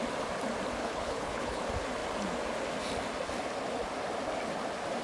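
Creek water rushing steadily over rocks and through a riffle below a culvert.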